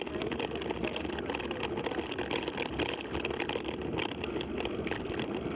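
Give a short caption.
Mountain bike rolling over a gravel dirt track: a steady rumble from the tyres and the vibrating camera mount, peppered with many small clicks and rattles.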